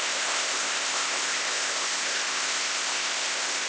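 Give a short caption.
Steady, even rushing of running water in a koi tank, with no break or change.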